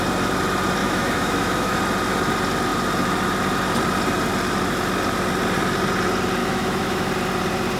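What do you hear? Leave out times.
LS XR3135 compact tractor's diesel engine running at a steady speed.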